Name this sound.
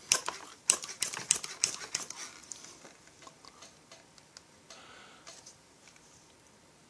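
vacuum pump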